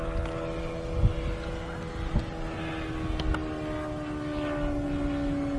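Engine and propeller of a radio-controlled model Zero warbird in flight overhead: a steady drone that slowly drops in pitch. There is a low rumble on the microphone and a single thump about a second in.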